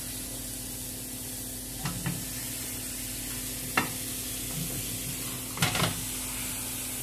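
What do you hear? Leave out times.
Red bell pepper pieces being laid onto the hot ridged plate of a Tefal OptiGrill: a handful of light knocks and taps with brief sizzles.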